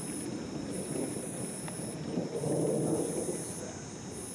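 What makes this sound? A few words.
thunder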